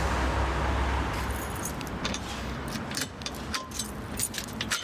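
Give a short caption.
Road traffic at a city intersection, a steady low rumble of passing cars and trucks.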